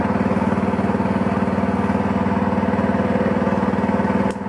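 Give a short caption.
Small boat's engine running steadily at a constant pitch as the boat motors along a creek.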